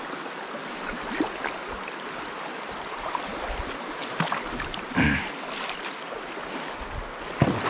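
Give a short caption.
Shallow stream running over rocks and fallen logs, a steady rush of water, with a few brief splashes or knocks now and then.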